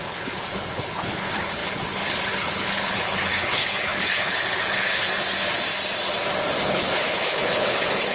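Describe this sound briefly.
Diesel locomotive GL107 hauling a container train, approaching and passing close by: engine running and steel wheels rolling on the rails.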